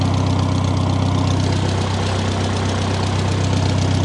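1950 Farmall Cub's four-cylinder flathead engine idling steadily and running well, with maybe a little lifter noise by the owner's ear but no major noises.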